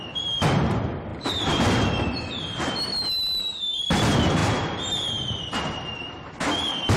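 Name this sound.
firecracker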